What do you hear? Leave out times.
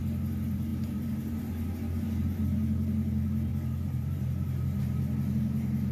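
Engine of a square-body Chevrolet Silverado dually pickup idling steadily, with no revving.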